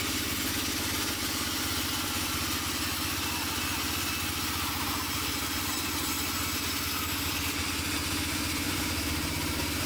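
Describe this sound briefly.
Large vertical band saw running with a steady machine drone while resawing a timber plank, the hiss of the blade cutting through the wood louder in a couple of stretches.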